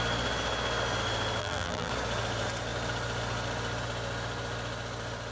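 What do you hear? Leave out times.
Scania R580's 16-litre V8 diesel idling steadily through its twin exhaust tailpipes.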